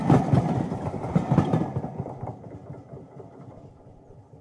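Train carriages passing, wheels clicking over rail joints. The sound fades out about two to three seconds in, leaving a faint hiss.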